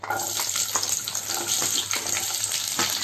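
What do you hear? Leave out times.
Square-cut onion pieces tipped into hot oil in a kadhai.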